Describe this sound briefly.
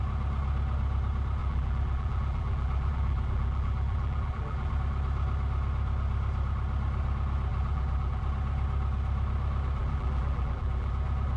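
Cessna 150's four-cylinder air-cooled Continental O-200 engine and propeller idling steadily on the ground, heard from inside the cockpit.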